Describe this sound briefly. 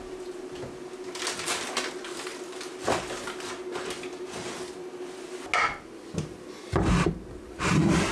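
Ceramic plates, bowls and pots being set down and stacked on a wooden countertop: several bunches of clinks, knocks and rattles, over a steady hum.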